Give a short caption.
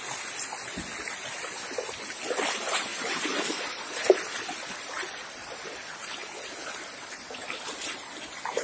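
Steady rush of water.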